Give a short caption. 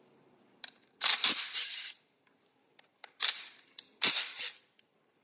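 A cordless impact tool with a socket on an extension hammering out the bolts of a dozer final drive's outer seal retainer, in a string of short bursts, often two close together, with pauses between them.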